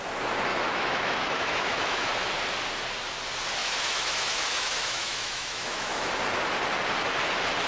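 Sea waves washing in, a rushing noise that swells and eases three times.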